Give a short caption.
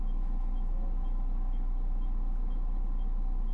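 Electric commuter train heard from inside the leading car as it rolls over station pointwork: a steady low rumble with a constant hum and a few sharp wheel clicks.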